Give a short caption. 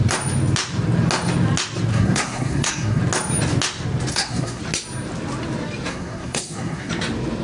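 Hand forging.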